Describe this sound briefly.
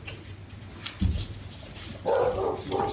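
Felt-tip marker scratching on paper in quick, repeated colouring strokes, faint throughout.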